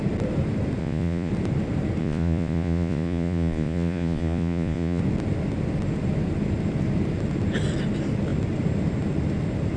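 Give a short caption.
Steady in-flight cabin noise of a Boeing 787: the even rush of engines and airflow heard from a window seat.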